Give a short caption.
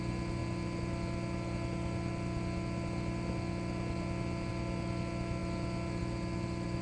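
Steady electrical mains hum, a stack of unchanging tones at one level throughout.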